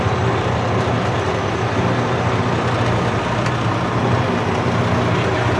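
Truck engine running steadily at low speed while being maneuvered into a parking spot, heard from inside the cab.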